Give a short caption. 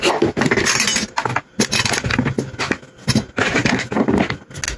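Raw sweet potatoes handled and rubbed against each other in a plastic basin, with a few dull knocks.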